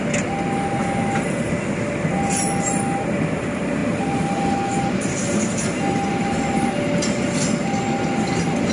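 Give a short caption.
Clinker hopper wagons of a freight train rolling past close by: a steady, loud noise of wheels on the rails.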